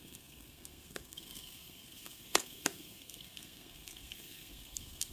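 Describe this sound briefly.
Lamb pinwheel kebabs and vegetables sizzling on a grill grate over a crackling wood fire: a steady hiss with many sharp pops and snaps.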